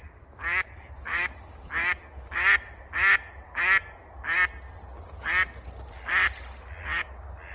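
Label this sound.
duck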